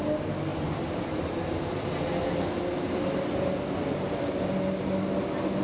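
Queensland Rail electric suburban train moving slowly along the platform: a steady rumble with a few held motor tones over it.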